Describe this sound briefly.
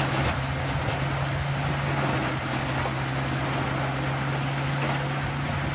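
Rotochopper B-66 tracked horizontal wood grinder running under load, its engine and rotor keeping up a steady hum while logs and stumps tipped in from a loader bucket are ground up, with frequent irregular cracks and knocks of wood breaking.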